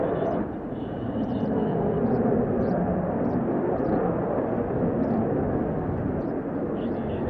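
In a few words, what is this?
jet aircraft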